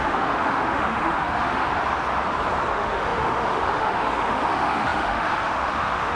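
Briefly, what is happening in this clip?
Airbus A320-214's CFM56 jet engines at takeoff thrust during the takeoff roll: a steady loud roar with a deep rumble underneath.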